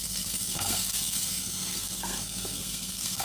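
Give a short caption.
Cut green tomato pieces sizzling steadily in a hot, dry kadai, with a few light knocks as more pieces drop into the pan.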